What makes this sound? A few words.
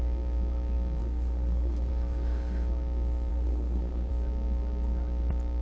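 electrical hum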